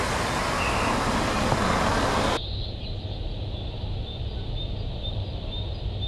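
Water pouring over a small weir, a steady rush that cuts off suddenly about two seconds in. After it, a quieter outdoor background with a run of short, high chirps.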